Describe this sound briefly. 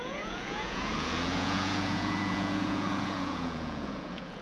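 A vehicle engine running.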